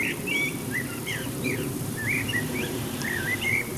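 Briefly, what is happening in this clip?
A small bird chirping repeatedly in short rising and falling notes over a steady low hum.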